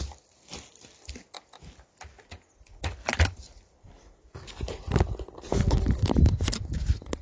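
Scattered faint crackles and rustles, then from about five and a half seconds in louder crunching and handling noise: footsteps through dry heather and the camera being picked up and carried.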